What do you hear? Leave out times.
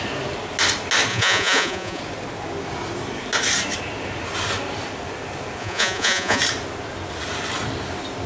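Knife blade clinking and scraping against a stainless steel plate in short clusters, as it cuts a ball of dough into equal wedges.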